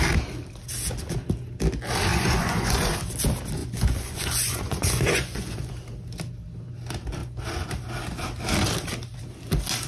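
Packing tape being torn and pulled off a cardboard shipping box, in irregular bursts of tearing and scraping, with the cardboard rubbing and knocking as the box is handled.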